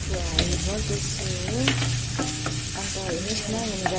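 Pork slices sizzling in hot oil in a non-stick frying pan as they are stirred with a wooden utensil, with a few sharp taps against the pan. Wavering squeaky tones rise and fall throughout.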